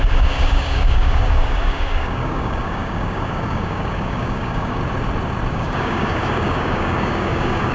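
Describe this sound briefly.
John Deere tractor's diesel engine running steadily under load while pulling a disc harrow through dry soil, with the sound shifting abruptly between shots.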